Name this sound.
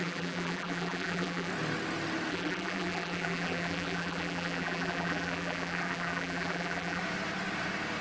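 motorcycle engine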